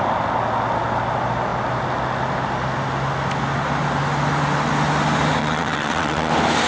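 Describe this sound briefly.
Main-road traffic passing close by.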